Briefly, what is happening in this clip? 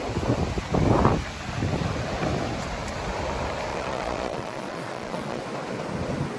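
Surf washing onto a sandy beach.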